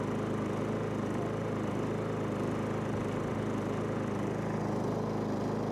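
Tecumseh engine on an MTD push lawn mower running steadily at speed, then dropping to a lower idle near the end. It runs cleanly now that most of the thick foam packing that was starving it of air has been taken out of the air filter housing.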